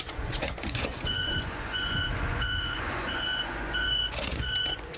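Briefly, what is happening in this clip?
A heavy vehicle's engine running as its tyre crushes a plastic-bodied Singer sewing machine, with many sharp cracks and snaps of the casing breaking.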